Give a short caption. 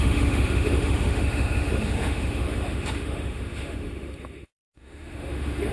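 Rock-crawler buggy's engine idling steadily, with people talking and a laugh in the background.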